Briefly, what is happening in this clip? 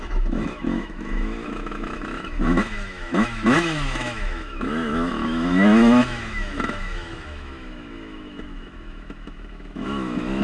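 Dirt bike engine accelerating in repeated bursts.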